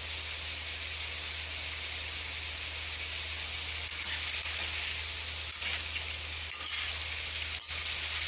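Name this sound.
frying food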